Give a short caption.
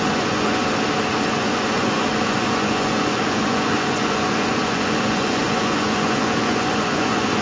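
Steady mechanical hum and whir, even throughout and carrying a few steady low tones.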